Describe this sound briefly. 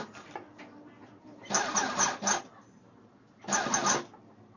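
Sewing machine stitching in three short bursts with pauses between them while the seam is guided.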